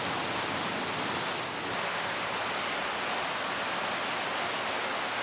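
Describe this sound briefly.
Floodwater from a burst water main cascading down a stairwell: a steady, hissing rush of falling water that barely changes.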